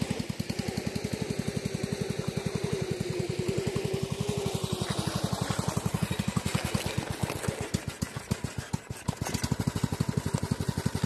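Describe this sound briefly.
Lifted Craftsman riding mower's small engine running with a fast, even pulsing exhaust.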